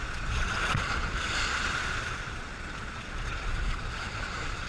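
Lake water splashing and washing against a concrete shore wall, churned by a hooked fish close in. One sharp click about half a second in.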